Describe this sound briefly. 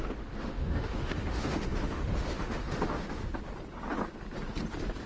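Commencal Meta SX V4 enduro mountain bike descending a dirt trail strewn with dry leaves: a continuous rumble of tyres on the ground with frequent knocks and rattles from the bike over bumps, and wind buffeting the microphone.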